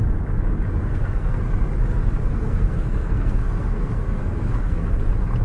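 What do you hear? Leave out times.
A car driving steadily along a rough, winding road: a continuous low rumble of engine and tyre noise.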